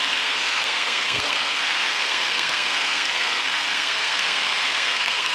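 Steady cockpit noise of a Grumman Tiger single-engine light plane in level cruise: the four-cylinder Lycoming engine and the airflow blend into one even hiss that does not change.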